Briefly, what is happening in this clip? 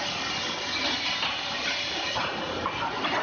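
Woodworking factory din: woodworking machines and dust extraction running with a steady hiss, overlaid with frequent knocks and clatter of wooden blanks being handled.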